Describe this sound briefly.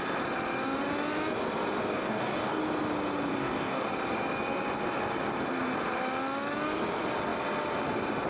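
Motorcycle engine under way, its note rising and falling with throttle and gear changes, over steady wind and road noise.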